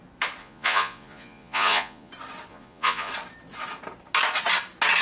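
Spatula scraping along a metal sheet pan as roasted cauliflower florets and carrot slices are turned over, in a series of short, separate scrapes about one a second or a little faster.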